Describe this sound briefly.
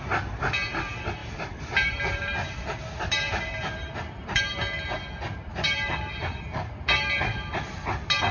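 Narrow-gauge train running on the track: a steady low rumble of the cars with quick, repeating wheel clatter and short metallic ringing from the wheels and rails.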